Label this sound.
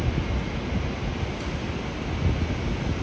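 wind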